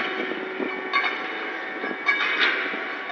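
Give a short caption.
Steel rails clanking and ringing as they are handled in a ship's hold, with several sharp metallic strikes, over a steady mechanical hum of several held tones.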